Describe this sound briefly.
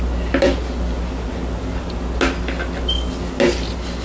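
A spatula knocks and scrapes against a plastic pitcher while thick cold-process soap batter is poured from it into a silicone loaf mold. About six sharp clicks come at uneven intervals over a low steady hum.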